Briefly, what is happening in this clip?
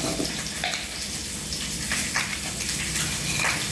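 A spoon and small ceramic bowls tapping and clinking a few times, as short sharp clicks over a steady background hiss.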